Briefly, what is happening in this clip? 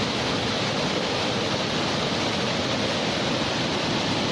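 Rushing white water of a waterfall cascading over rock slabs.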